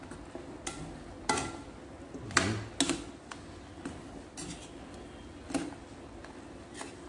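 Spatula stirring pork adobo in a wok, knocking and scraping against the pan about seven times at an irregular pace, loudest around one and a half to two and a half seconds in.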